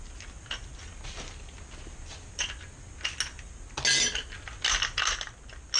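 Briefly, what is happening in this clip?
Metal parts of a motorized-bicycle engine kit being handled, giving scattered clicks and clinks of metal on metal.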